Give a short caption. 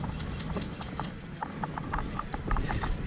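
Airsoft electric gun (AEG) firing one long full-auto burst of rapid, evenly spaced shots, its gearbox cycling right under the gun-mounted camera.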